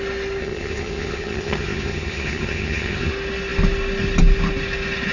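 Steady 400 Hz test tone from a signal generator, played through a Nordmende Globetraveler III radio's speaker over a hiss. About four seconds in there are two handling thumps, the second louder.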